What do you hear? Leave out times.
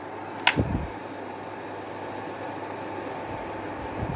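Braun slide projector's cooling fan running with a steady hum.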